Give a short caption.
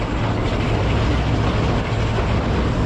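A train under way with the steady low drone of its ZCU-30 diesel-electric locomotive.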